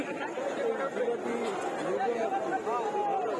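Crowd chatter: several people talking at once, overlapping voices with no single clear speaker.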